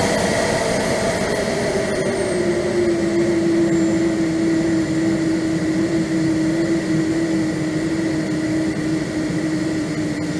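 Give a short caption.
Swiwin 170B model turbine jet engine heard from on board the jet in flight, over rushing air.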